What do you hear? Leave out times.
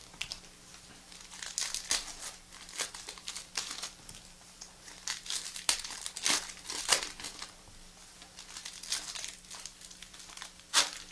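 Baseball-card pack wrappers being torn open and crinkled by hand: faint, irregular rustling and tearing in short scratchy bursts.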